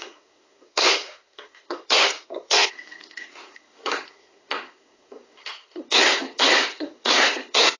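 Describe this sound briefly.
Pneumatic brad nailer firing nails into plywood.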